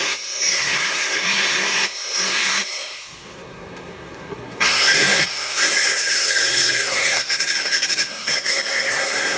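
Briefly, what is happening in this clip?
Angle grinder's abrasive disc grinding a welded mild-steel axe head to shape: a loud, steady high whine and hiss, broken by short dips as the disc lifts off the steel and bites again.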